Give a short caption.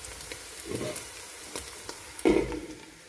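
Onions, green chillies and ginger-garlic frying in oil in a pan, a light crackling sizzle.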